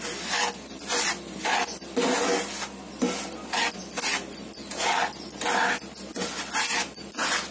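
Wooden slotted spatula scraping and stirring dry milk powder in ghee around a non-stick pan, in short rasping strokes about two a second, as the powder is roasted on a low flame.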